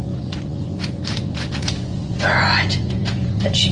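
Plastic 9x9x9 V-Cube puzzle being twisted in the hands, its layers giving a run of short clicks and scrapes, over a steady low hum.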